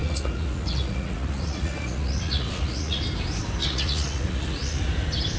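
Small birds chirping, a string of short high rising-and-falling chirps repeating about every half second, over a steady low background rumble.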